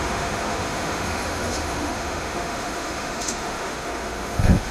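Steady background rumble and hum of a shop or car-park ambience, with a few faint ticks and a short thump near the end.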